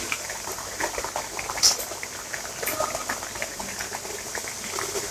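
Breaded chicken nuggets deep-frying in hot oil in a frying pan: faint sizzling with scattered small pops and crackles.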